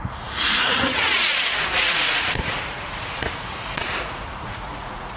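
Black powder firework rockets whooshing away with a loud hiss that starts about half a second in and fades after a couple of seconds. Three sharp bangs follow, a little under a second apart, as the rockets burst in the air.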